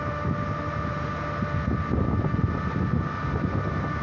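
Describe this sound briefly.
A longline fishing boat's engine running steadily: a constant rumble with a steady whine over it.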